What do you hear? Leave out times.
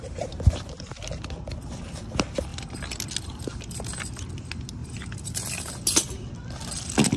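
An American Pit Bull Terrier licking and chewing raw meat on concrete, while the heavy metal chain attached to its collar clinks and rattles.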